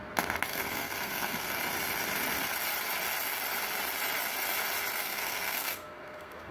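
Gasless flux-core MIG welding arc on aluminium plate: it strikes with a sharp crack about half a second in, runs as a steady crackling sizzle and cuts off abruptly about six seconds in. The current is turned down because the plate is already too hot.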